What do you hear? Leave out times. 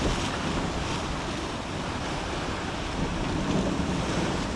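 Rough sea surf washing against rocks, with wind buffeting the microphone.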